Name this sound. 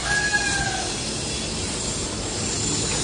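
rooster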